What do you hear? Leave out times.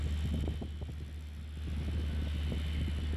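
Wind buffeting the phone's microphone on an open ship's bridge wing.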